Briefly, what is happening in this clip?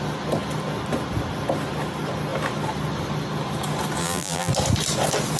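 Protective paper film being peeled off an acrylic panel of a makeup beauty case.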